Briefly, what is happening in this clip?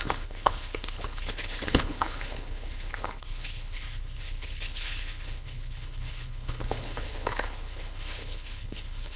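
Hands crushing and crumbling chunks of compressed, dyed baking soda over a metal bowl: dry, crumbly crunching and crackling in scattered bursts.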